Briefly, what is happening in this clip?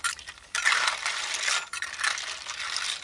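Snail shells clattering and clinking against each other and against a steel wok as a metal spatula and spoon stir them, a dense, irregular run of clinks and scrapes.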